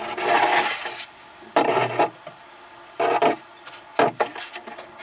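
A wooden stick rubbing and scraping against the keel stem tube inside a plastic model-yacht hull as it is worked free of freshly wetted fibreglass. A continuous scrape lasts nearly two seconds, then come three short, louder scrapes or knocks.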